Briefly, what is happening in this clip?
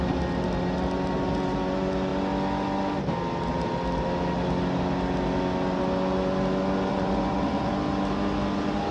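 In-car sound of a Skoda Favorit Group A rally car's four-cylinder engine running hard at high revs on a rally stage, its pitch climbing slowly as the car gathers speed.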